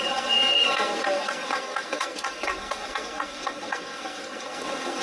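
A steady high whistle blast cuts off about a second in. Then comes a run of rhythmic hand clapping, about four claps a second for three seconds, which stops near the four-second mark.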